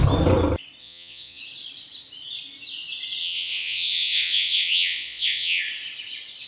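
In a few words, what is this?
birds and lion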